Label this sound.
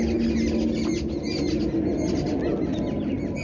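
birds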